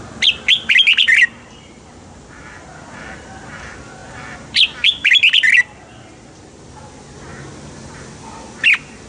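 Red-whiskered bulbul singing: three short, loud phrases of quick whistled notes, about five seconds apart, with a single falling call note between the second and third.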